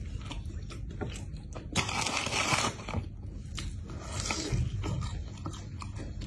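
Close-up eating sounds of a person biting into crispy fried chicken and chewing it, with wet mouth clicks. There are two loud stretches of crunching, one about one and a half seconds in and a shorter one past the middle.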